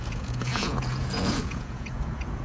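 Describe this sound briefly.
Rustling and scraping of a mesh fabric pet carrier being handled, in a few short strokes over a steady low hum.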